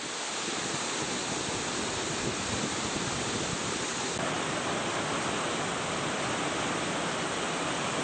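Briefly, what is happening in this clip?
Waterfall water rushing, a steady even noise. It steps up or down in level a few times.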